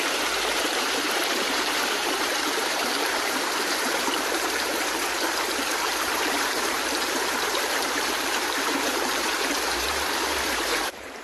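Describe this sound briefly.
Small forest river rushing, a steady water noise.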